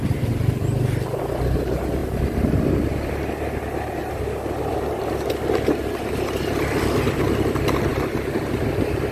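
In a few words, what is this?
motorbike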